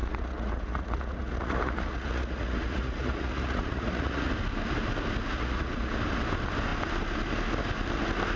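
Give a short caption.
Single-engine Cessna's piston engine and propeller running steadily in flight, heard from a camera mounted outside on the tail.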